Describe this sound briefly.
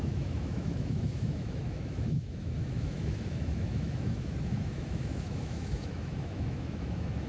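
Ocean surf breaking and washing around coastal rocks: a steady, unbroken rush of water.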